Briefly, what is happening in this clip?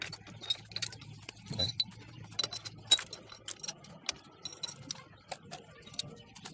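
Metal clinks and clicks of steel transmission gears and shafts knocking against each other and the aluminium crankcase as they are fitted by hand into a motorcycle engine's crankcase half.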